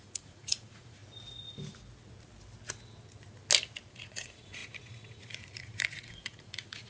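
Small clear plastic parts bag being handled and opened with faint crinkles and a scattering of sharp clicks, the loudest about half a second in and about three and a half seconds in, as a tiny mounting screw is taken out.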